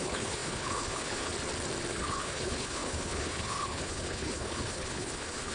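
Thick clam curry boiling in an aluminium pot over a wood fire, a steady bubbling.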